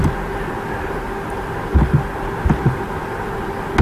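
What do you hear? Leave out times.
Steady electrical buzzing hum from a computer microphone.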